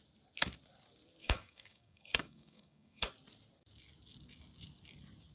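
A ball of raw ground beef slapped back and forth between gloved palms to pack it: five sharp wet slaps a little under a second apart, then softer handling as it is pressed into shape.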